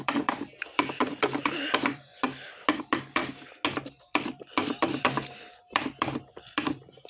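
Close-up chewing of gummy candy: irregular mouth clicks and smacks, with a faint low hum that comes and goes.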